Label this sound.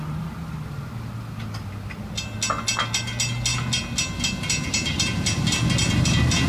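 crossing bell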